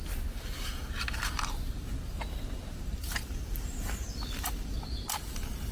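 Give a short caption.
Dry twigs and forest litter crunching and snapping as they are handled, in scattered sharp cracks with about a dozen louder snaps, over a low steady rumble.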